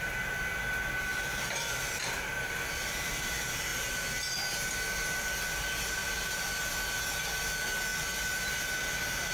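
Industrial boiler plant running: a steady machinery drone with a constant high whine, from the boiler's fans and motors. Two sharp knocks about one and a half seconds in.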